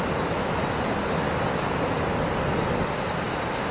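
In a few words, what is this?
waterfall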